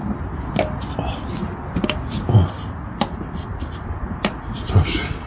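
Plastic engine cover of a BMW E38 740iL being pressed down by hand and snapping into its mounts: four sharp clicks about a second apart, with softer thuds of the hands on the cover between them.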